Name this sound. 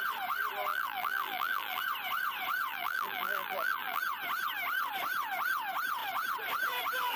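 siren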